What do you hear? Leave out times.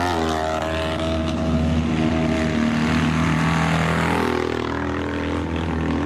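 Several Citroën 2CV autocross cars racing, their air-cooled flat-twin engines running at high revs. The engine notes overlap and rise and fall in pitch with gear changes and lifts.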